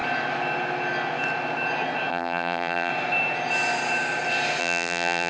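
Metra bilevel commuter train standing at the platform, its engine and onboard equipment running: a steady drone with a thin, high, steady whine over it.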